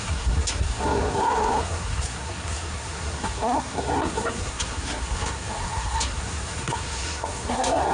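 Backyard hens clucking. A drawn-out call comes about half a second in, a quick run of clucks around four seconds, and another drawn-out call begins near the end, with a few sharp clicks in between.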